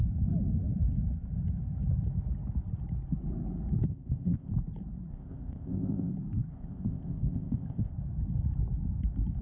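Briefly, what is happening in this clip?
Muffled water movement heard through a microphone held underwater: an uneven low rumble, with scattered sharp clicks and knocks.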